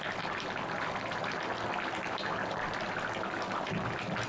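Chicken and bottle gourd curry boiling hard in a pan: a steady bubbling with many small pops. A brief low thump about four seconds in.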